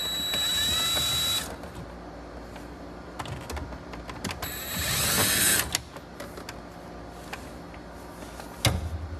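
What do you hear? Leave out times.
Cordless drill run in two short bursts.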